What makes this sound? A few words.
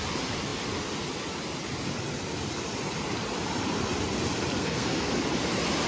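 ocean surf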